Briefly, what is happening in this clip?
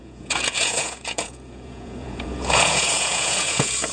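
A coin-counting machine running as loose coins are pushed by hand into its entry slot.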